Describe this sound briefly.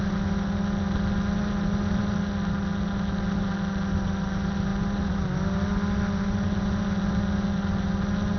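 Blade 350 QX quadcopter's electric motors and propellers running with a steady whirring drone.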